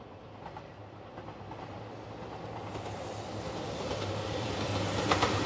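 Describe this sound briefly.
JR Shikoku 2700 series diesel limited express train passing: engine hum and wheel noise build up, peak with a clatter of wheels over rail joints.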